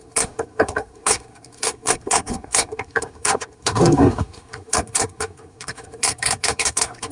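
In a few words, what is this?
staple gun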